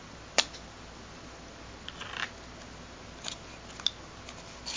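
Plastic 35mm film canister being opened: a sharp snap about half a second in as the cap comes off, then a short scraping rustle and a few lighter clicks as the film cassette is handled.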